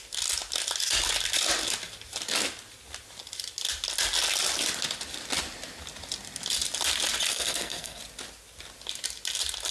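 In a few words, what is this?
card pack wrapper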